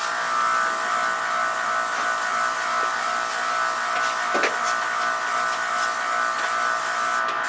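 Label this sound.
spray can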